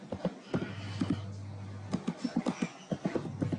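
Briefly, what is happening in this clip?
Computer keyboard typing: faint, quick runs of keystroke clicks, with short pauses between runs, as a user name and password are entered.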